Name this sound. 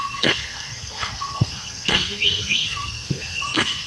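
hoe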